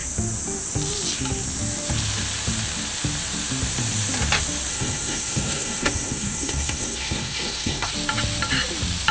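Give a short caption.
Steaks searing with a steady sizzle on a thick 6 mm uncoated iron griddle plate.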